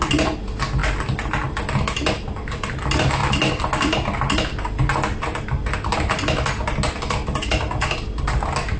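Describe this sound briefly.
Continuous fast typing on a Cooler Master Novatouch tenkeyless keyboard with stock 45 g Topre switches and stock ABS keycaps: a dense, steady stream of keystrokes.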